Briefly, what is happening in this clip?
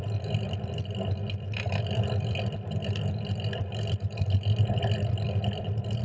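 Steady wind rush and road rumble picked up by a handlebar-mounted GoPro on a fixed-gear bicycle rolling along a paved street, with small swells in loudness.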